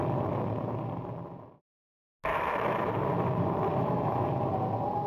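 Loud, steady rush of noise that fades out about one and a half seconds in. After half a second of dead silence it starts again, and near the end a faint high whine slides slowly down through it.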